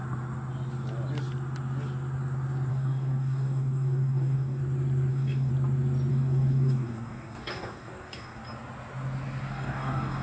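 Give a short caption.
A vehicle engine running with a steady hum.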